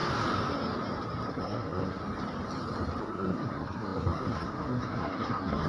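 Steady running noise of a moving bus heard from inside the cabin: engine and road noise with no break or change.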